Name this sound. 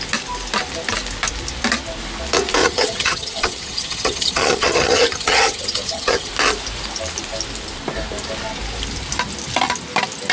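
frying food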